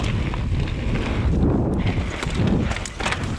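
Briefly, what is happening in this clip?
Wind buffeting the microphone of a mountain bike's handlebar camera on a dirt-trail descent, under the crunch of knobby tyres on loose dirt and gravel.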